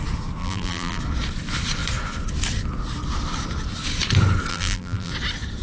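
PTFE (Teflon) thread tape being pulled off its roll and wrapped around a pipe nipple's threads with gloved hands: soft, irregular scratchy crackling with two sharper clicks midway, over a steady low hum.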